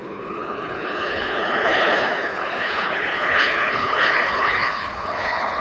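Twin model jet turbines of an RC F-22 Raptor flying past: a jet whine and rush that rises in pitch and swells over the first two seconds, loudest about two and again about four seconds in.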